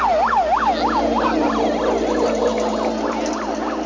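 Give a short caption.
A siren in a fast yelp.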